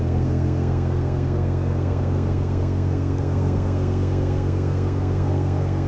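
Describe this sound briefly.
2006 Ducati Monster 620's air-cooled L-twin engine running steadily at cruising speed, its pitch holding nearly level throughout.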